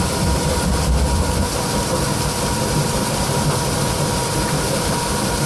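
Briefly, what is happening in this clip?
Stone crushing and screening plant running.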